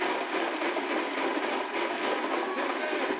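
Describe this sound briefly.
Countertop blender running steadily, blending a thick brown mixture in its jar.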